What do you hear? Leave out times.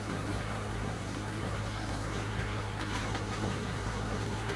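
Heavy earthmoving machine's engine running at a steady speed, a constant low drone with no change in pitch or load.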